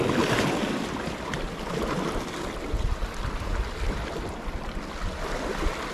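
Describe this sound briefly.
Wind buffeting the microphone over the wash of sea waves against the rocks, with gusts of low rumble.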